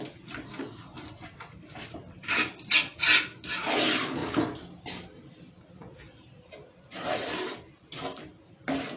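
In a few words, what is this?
spoon and pot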